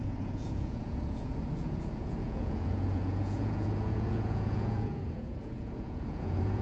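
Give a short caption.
DAF SB220 Optare Delta bus's diesel engine heard from inside the saloon as the bus pulls away and accelerates.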